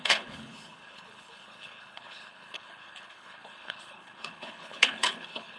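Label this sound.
microwave door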